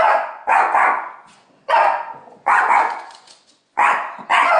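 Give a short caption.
Small Yorkshire terrier barking over and over: short, sharp barks in quick runs of two or three.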